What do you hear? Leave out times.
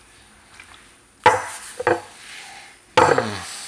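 Small white porcelain tea cups clinking and knocking against each other and the wooden tea tray as they are rinsed. The sharp clinks come in irregular clusters, with short quiet gaps between them.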